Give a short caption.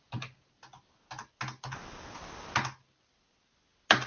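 Computer keyboard keys tapped in a few scattered strokes as a terminal command is typed.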